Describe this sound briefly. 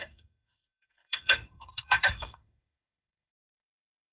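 Short clicks and knocks of metal parts being handled as a roller bearing and washer are fitted into a 1966 Mustang's steel pedal support bracket. They come in several short groups separated by silent gaps.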